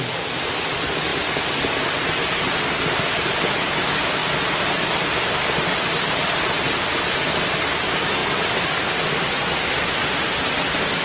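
Water pouring over a small weir into a pool: a loud, steady rush of falling water that cuts off abruptly near the end.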